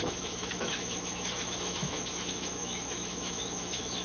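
Paper rustling as the pages of an old paperback book are opened and turned, a few faint rustles in the first second, over a steady high-pitched drone and a low hum in the background.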